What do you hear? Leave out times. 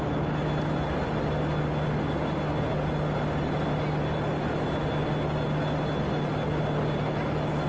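V/Line A-class diesel-electric locomotive A66 running slowly alongside the platform, its engine giving a steady low drone with a constant noisy rumble and a faint high whine over it.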